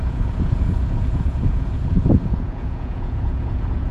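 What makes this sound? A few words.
construction machinery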